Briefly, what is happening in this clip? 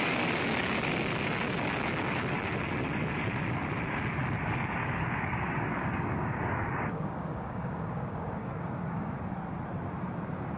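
F-16 fighter jets taking off, their single jet engines running at full power.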